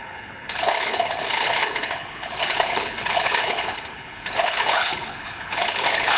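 Metal chain rattling and clinking through a manual chain hoist as a worker hauls on it, in about four long rattling stretches with short pauses between, starting about half a second in.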